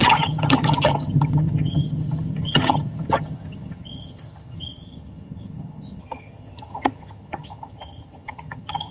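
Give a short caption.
Asian painted frogs moving inside a clear plastic bucket with a little water, their hops and scrabbling making irregular sharp knocks and taps against the plastic, with small splashes.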